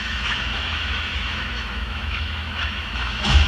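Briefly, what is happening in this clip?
Ice hockey rink sounds: a steady low rumble with a handful of sharp clacks and knocks from sticks, puck and skates.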